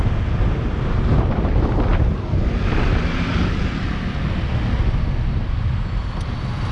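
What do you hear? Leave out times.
Riding on a Yamaha Aerox motor scooter through town traffic: steady wind rumble on the microphone over the scooter's engine and passing vehicles.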